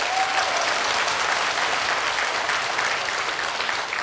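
Audience applause, many hands clapping steadily, easing off slightly near the end.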